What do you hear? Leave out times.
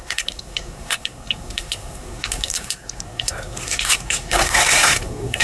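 Close-up eating of crispy battered fried food: bites and chewing with a dense run of sharp crunches.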